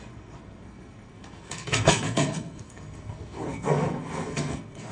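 Handling noise: rubbing and scraping in short bursts, loudest about two seconds in, with another run about four seconds in, as the man holding the tablet shifts it and himself.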